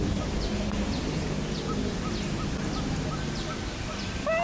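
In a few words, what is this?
golf putter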